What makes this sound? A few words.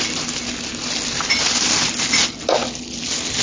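plastic bag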